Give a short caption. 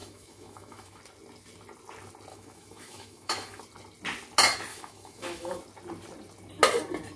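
Metal spoon stirring a thick chicken liver stew in a stainless steel pot, clinking and scraping against the pot at irregular moments.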